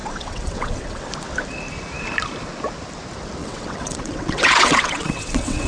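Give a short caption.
Creek water splashing and sloshing around a person's legs as he wades in, in irregular surges.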